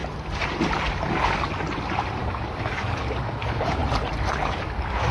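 Shallow stream water flowing and sloshing, with irregular splashes. The rushing noise grows steadily louder.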